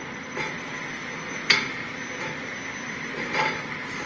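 A few light clicks and knocks over a faint steady hum. One sharp click comes a little under two seconds in, and softer knocks come before and after it.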